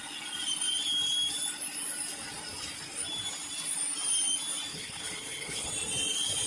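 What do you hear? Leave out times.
Self-loading concrete mixer truck working.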